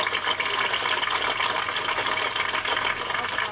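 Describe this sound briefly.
A crowd applauding steadily, a dense even patter of many hands clapping, heard through the TV speaker playing back an old home video.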